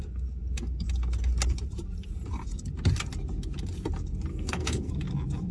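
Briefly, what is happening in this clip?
Irregular plastic clicks and rattles from a phone vent-clip mount as it is handled, tightened and fitted onto a car air vent, over a low steady rumble.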